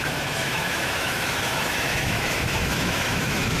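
Gusty wind rumbling on a phone microphone outdoors, swelling a little from about two seconds in.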